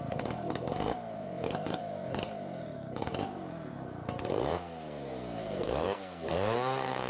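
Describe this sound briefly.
Two-stroke chainsaw ripping a felled coconut trunk lengthwise into boards.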